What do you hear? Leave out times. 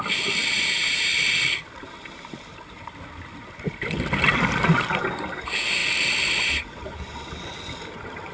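Scuba diver breathing through a regulator underwater: a hiss on each inhale.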